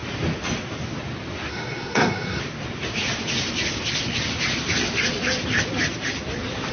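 Hands rubbing and shaping soft poğaça dough on a floured wooden board, a run of faint short strokes. One sharp knock about two seconds in.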